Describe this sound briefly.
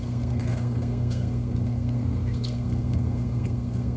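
A saluki nosing at a plastic dog puzzle feeder: a few faint clicks of the plastic pieces.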